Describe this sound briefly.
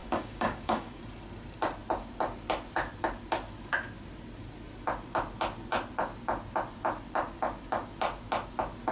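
Tok Sen therapy.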